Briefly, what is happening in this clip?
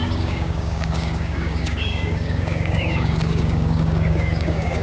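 Outdoor ambience at an amateur football pitch: a steady low buzzing hum with faint, distant shouts from players on the field.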